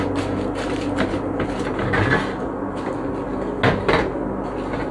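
Glass jars handled on a stainless-steel drainboard: light rustling and taps as the paper covers are smoothed, then a sharp knock about four seconds in as a jar is set down, over a steady low hum.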